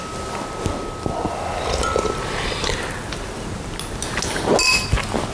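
Spoons clinking against ceramic bowls as people eat: scattered light taps, then one louder ringing clink near the end.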